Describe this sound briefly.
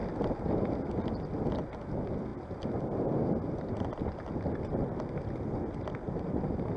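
Wind rushing over the microphone of a bicycle-mounted camera, with tyre and road noise from the ride.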